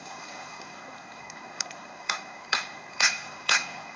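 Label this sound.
hammer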